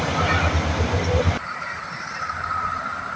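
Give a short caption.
Tri-axle dump truck's diesel engine pulling away with a low throbbing drone and tyre noise.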